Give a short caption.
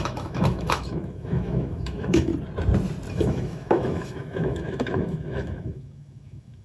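Plastic laundry-perfume bottles and a plastic cup being handled and set down: scattered knocks and clicks with rustling in between.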